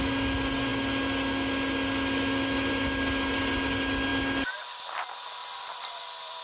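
A swarm of honeybees buzzing around the hive they are being moved out of: a steady hum with a clear low pitch. About two-thirds of the way in the buzz cuts out abruptly for a couple of seconds, leaving only a thin hiss with a faint high tone, then it returns.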